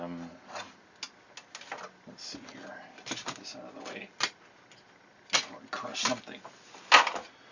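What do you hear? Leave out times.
A metal server heatsink being handled in a sheet-aluminium chassis: irregular clanks, taps and light scrapes as it is set in place and moved for a test fit.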